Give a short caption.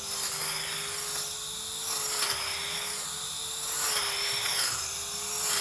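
Cordless battery grass trimmer (a Makita replica) with a circular cutting blade.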